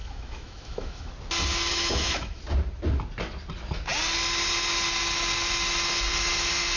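Cordless drill/driver driving a GFCI receptacle's mounting screws into the electrical box, run in close to the wall. A short run comes about a second in, then a few knocks, then the drill spins up into a long steady run from about three and a half seconds in.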